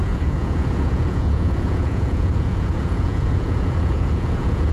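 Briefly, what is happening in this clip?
Large intercity coach's diesel engine running at low revs as the bus creeps forward, a steady low rumble.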